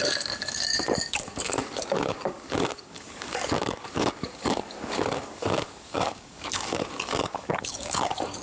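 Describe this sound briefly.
Close-miked eating sounds: wet chewing, smacking and crunching of food in the mouth.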